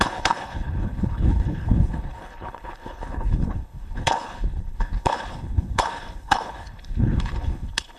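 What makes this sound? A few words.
pistol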